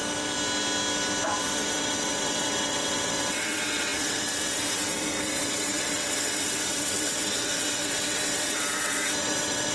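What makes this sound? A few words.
electrical hum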